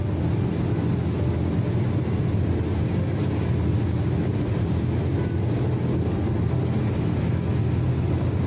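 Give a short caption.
Fast passenger boat under way at speed: its engines run at a loud, steady drone, mixed with the rush of the foaming wake.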